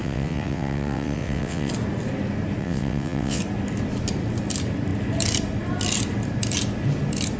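A knife blade cutting along salmon rib bones and backbone while a fish is filleted: a series of short, crisp scraping strokes, coming more often in the second half, over a steady low hum.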